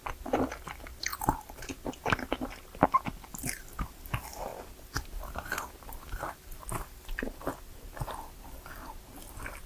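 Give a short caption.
A person biting and chewing yakgwa cookies, with crisp crunches and irregular sharp clicks of chewing throughout.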